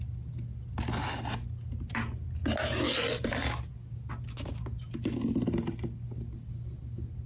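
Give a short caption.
Plastic cup scooping and scraping thick Ajax cleanser paste against a metal tub.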